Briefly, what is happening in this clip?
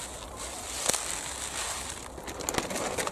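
White plastic sack crinkling and rustling as cut elephant garlic tops are pushed into it, with scattered crackles.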